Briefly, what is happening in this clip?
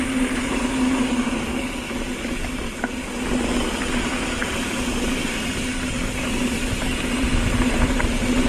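Mountain bike rolling fast on a rocky dirt fire road: a steady hum from the tyres with rumbling wind noise that swells now and then, and scattered small clicks and rattles from the bike over gravel.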